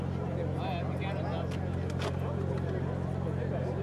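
People talking nearby over a steady, unchanging low hum, with a few faint clicks about one to two seconds in.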